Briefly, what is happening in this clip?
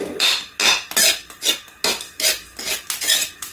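Metal spatula scraping and stirring dry brown sugar around a steel wok as the sugar starts to melt into syrup.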